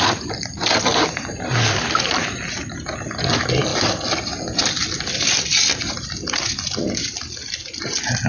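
Hands handling a live mud crab and tying it with a thin plastic strip: rustling and crinkling with scattered light clicks. A steady high-pitched whine runs underneath.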